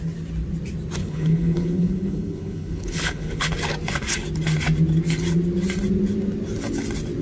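Hockey trading cards flipped through by hand: faint, scattered flicks and slides of card stock against card.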